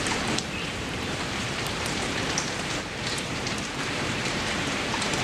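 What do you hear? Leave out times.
Steady heavy rain falling, a dense even hiss. A few brief high chirps come through it now and then, and the level steps up and down abruptly a few times.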